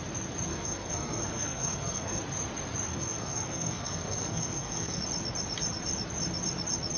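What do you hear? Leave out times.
Crickets chirping in a fast, even, high-pitched trill that never lets up.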